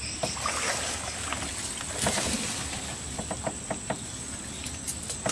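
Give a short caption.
Water sloshing and splashing around a small boat as a fishing-rod pole is pushed into the muddy canal bank, with scattered knocks and rustles in the leaves.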